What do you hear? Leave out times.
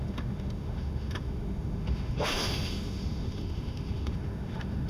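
Fishing rod and reel handled while working a topwater frog lure.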